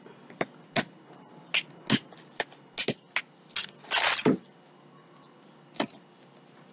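Scissors snipping at a small cardboard retail box: a series of sharp, irregular clicks, with one longer scraping cut about four seconds in.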